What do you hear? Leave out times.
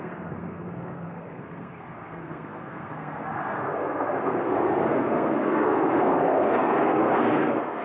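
The twin Pratt & Whitney Canada PW127 turboprop engines and propellers of an ATR 72-500 airliner rolling out on the runway after landing.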